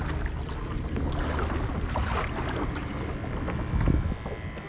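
Wind buffeting the microphone over water splashing around a kayak, with small knocks and a louder low buffet about four seconds in.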